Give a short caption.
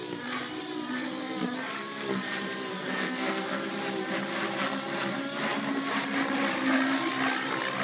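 Radio-control model helicopter flying aerobatics, its motor and rotor pitch repeatedly rising and falling as it manoeuvres.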